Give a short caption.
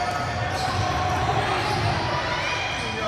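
Basketball game sounds in a large gym: a ball bouncing on the hardwood court under a steady wash of indistinct shouting and talk from players and spectators, echoing in the hall.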